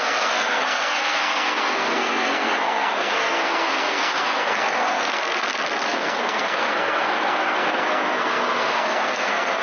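A field of dirt-track race cars racing around the oval, their engines running together loud and steady.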